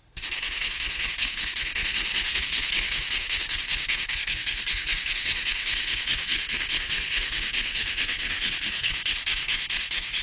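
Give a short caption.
A marker rubbing back and forth on paper, coloring in.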